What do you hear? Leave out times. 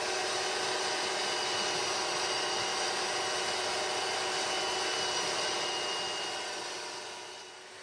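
Rug Doctor carpet cleaning machine's vacuum motor running steadily as its upholstery hand tool is drawn over a car carpet, extracting.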